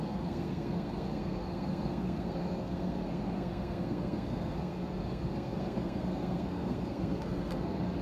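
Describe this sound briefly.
Steady cabin noise of a jet airliner taxiing after landing, heard from a window seat inside the cabin: an even low hum of the engines with a couple of steady tones and a constant rush, unchanging throughout.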